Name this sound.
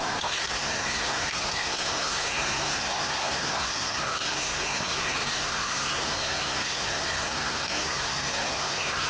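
eating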